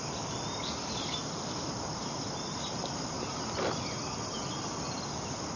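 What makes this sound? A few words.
insects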